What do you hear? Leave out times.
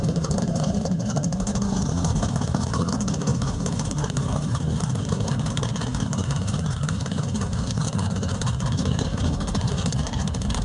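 Modified 1970 Chevrolet Chevelle SS's V8 engine idling loudly with a steady, rapid throb as the car rolls slowly past.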